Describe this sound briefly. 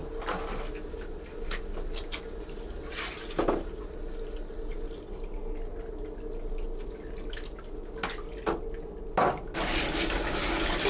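Hands sloshing water over a wet poodle's coat in a plastic basin, with small splashes and drips.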